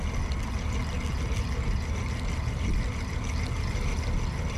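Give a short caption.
Steady wind rumbling on the microphone at the water's edge, with small waves washing against the shoreline rocks and a few faint knocks.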